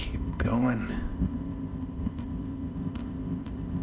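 A faint muttered word or breathy speech about a second in, over a thin, steady, faint tone and low room noise. Three faint, short clicks come in the second half.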